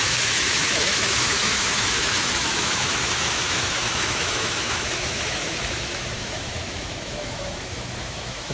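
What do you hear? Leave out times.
Splashing of a plaza fountain's ground-level water jets falling back onto the pool and paving.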